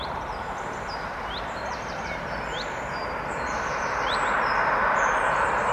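Birds chirping, with short repeated chirps about once a second and higher twittering, over a steady rushing noise. The rushing grows louder in the last third as a Boeing 737 approaches on landing.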